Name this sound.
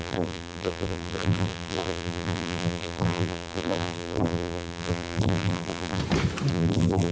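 footsteps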